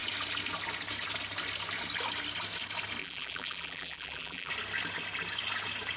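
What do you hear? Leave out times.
Water splashing and sloshing steadily as a crowd of koi churns at the surface, with many small clicks and splashes from the fish.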